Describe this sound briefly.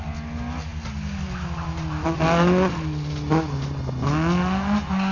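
Rally car engine revving hard at full throttle as it passes, its pitch climbing and falling again and again through the gear changes.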